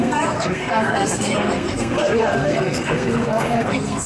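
Chatter of many diners talking at once in a restaurant dining room, with a few light clicks.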